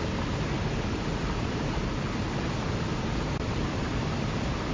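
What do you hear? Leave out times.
Small waterfall cascading over rocks into a pool: a steady, even rush of water.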